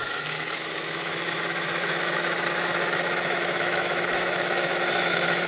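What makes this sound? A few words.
knife sharpener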